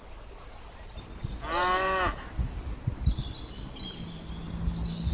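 A cow mooing: one short moo about two seconds in that drops in pitch at its end, and a second moo starting right at the end.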